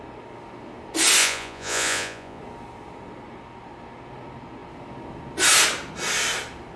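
A lifter breathing hard through the mouth while holding a kettlebell at the bottom of a goblet squat: two quick, forceful breaths close together, then another pair about four seconds later.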